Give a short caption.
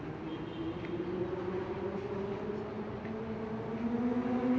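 A motor vehicle engine droning.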